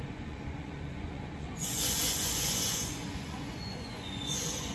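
Sydney Trains double-deck electric train standing at the platform, running with a steady low hum and rumble. A loud burst of air hissing comes about two seconds in and lasts about a second, and a shorter one comes near the end.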